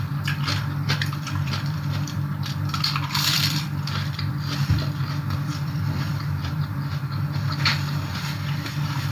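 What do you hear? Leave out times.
Close-up eating sounds: chewing and crunching of papaya salad, with scattered short clicks and crunches.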